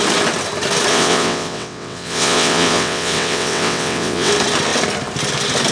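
A Takyo TK15 forage chopper running under load as leafy branches are fed into its hopper and chopped by its blades: a loud, dense rattling chop over a steady motor hum. The chopping eases briefly about two seconds in and again near the end.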